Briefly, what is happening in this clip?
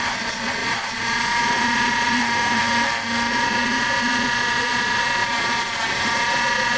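Cordless rotary tool with a pink grinding stone runs with a steady high whine as it grinds flutes into a steel screw to make a homemade tap.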